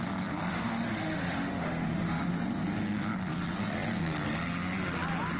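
Several motocross dirt bike engines racing on the track at once, their pitch rising and falling as the riders work the throttle. Near the end one bike revs up and drops back.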